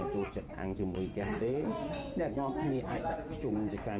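Metal spoons and chopsticks clinking against bowls, plates and a metal hot pot, with a few sharp clinks standing out, under continuous voices.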